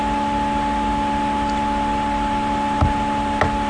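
A steady hum made of several fixed tones, with three sharp clicks near the end that fit computer mouse clicks.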